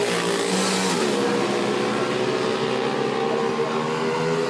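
Racing motorcycle engines at high revs. One passes with a falling pitch right at the start, another drops in pitch about a second in, and engine sound carries on steadily after that.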